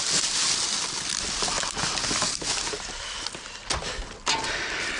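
Rubbish being rummaged through in a dumpster: irregular sharp knocks and clinks of hard items such as bottles being moved about, over a steady rustling noise.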